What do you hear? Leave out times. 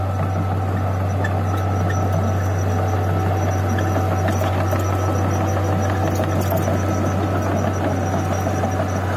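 Komatsu D31P crawler bulldozer's diesel engine running steadily under load while it pushes soil, with squealing from the steel tracks.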